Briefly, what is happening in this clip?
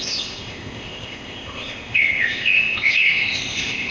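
Bird-like chirping.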